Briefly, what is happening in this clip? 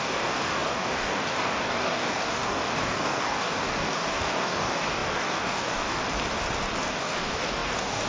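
Steady rain falling, an even wash of sound with fine drop ticks.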